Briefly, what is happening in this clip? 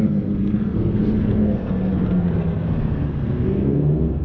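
A 1997 Subaru Legacy Brighton's 2.2-litre flat-four engine under hard driving on an autocross course. Its pitch climbs, drops back as it eases off.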